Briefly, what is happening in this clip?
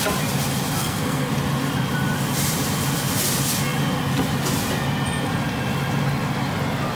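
Hot oil sizzling as dough sticks deep-fry in a pot, a steady hiss with a few brief louder surges, over a steady low hum.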